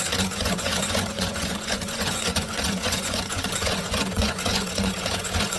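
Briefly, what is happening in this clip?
Wire balloon whisk beating a runny egg mixture in a glass bowl.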